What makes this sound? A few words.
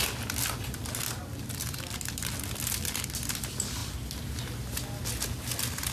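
paper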